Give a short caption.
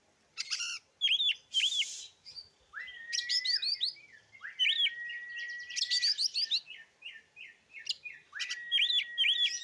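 Oriental magpie-robin (kacer) singing in phrases.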